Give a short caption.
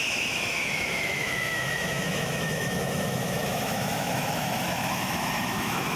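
F-16 jet engine running on the ground.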